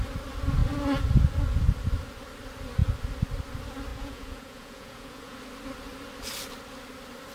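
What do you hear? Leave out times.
A swarm of honeybees buzzing steadily around an opened hive, a constant hum.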